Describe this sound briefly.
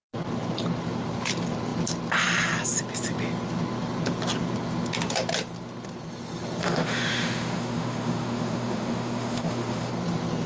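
Light clicks, knocks and short rustles of small objects and a cup being handled close to the microphone, over a steady low hum.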